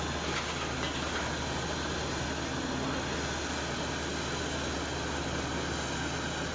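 Diesel engine of a Caterpillar 6015B demolition excavator running steadily: a constant low drone under an even hiss, with no crunching or impacts.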